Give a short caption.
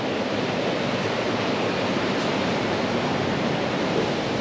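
Steady downpour of rain, an even hiss that keeps on without a break.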